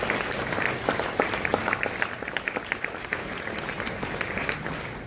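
Audience applauding, many hands clapping steadily and dying down near the end.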